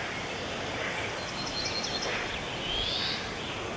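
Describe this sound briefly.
Birds calling faintly over a steady outdoor hiss.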